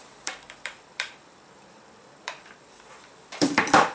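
Hands handling a felt scarf and a small doll: a few scattered light clicks and taps, then a denser burst of clicking and rustling near the end.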